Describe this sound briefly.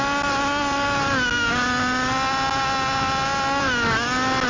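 Fully modified OBR 30.5cc two-stroke engine of a 5th-scale HPI Baja RC buggy running hard at speed, its pitch dropping briefly several times as the throttle is lifted for corners and climbing back up on each straight.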